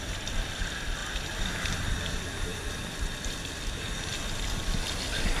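Water spraying steadily from a hose to wash down a downhill mountain bike, a continuous hiss of spray.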